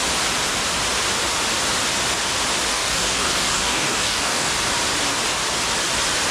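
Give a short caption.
Kaiko Falls, a tall waterfall plunging down a gorge wall, making a steady, loud rush of falling water that does not change.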